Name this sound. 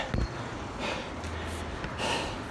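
breathing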